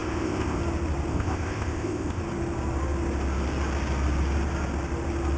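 Tour boat's engine running steadily under way: a low drone with a steady hum in it, over an even rushing noise.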